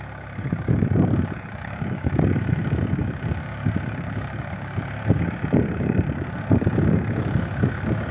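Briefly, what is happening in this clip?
Diesel engine of a Mahindra 575 DI XP Plus tractor running steadily under load while it pulls a tillage implement through dry soil.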